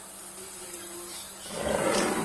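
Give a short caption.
A cloth rubbed across a kitchen countertop.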